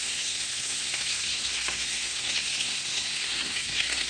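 Oxtail pieces sizzling in hot oil in a skillet, with a few scattered pops, browning on the burner's leftover heat after it has been switched off.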